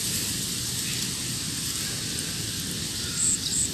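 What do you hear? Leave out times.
Steady low rumbling noise of wind buffeting the microphone over faint outdoor hiss.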